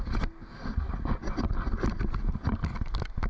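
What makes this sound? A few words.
surf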